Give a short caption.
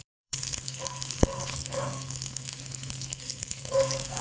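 Garlic and onions sizzling in hot oil in a pan, a steady hiss with fine crackles.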